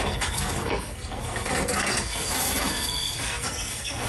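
Metal chains of a wire hanging basket clinking and rattling faintly as they are pulled out from under a potted fern, with small scattered clicks and a few brief high metallic rings.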